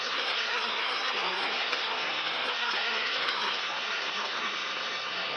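Large crowd applauding and cheering, a steady, loud wash of noise that eases off slightly near the end.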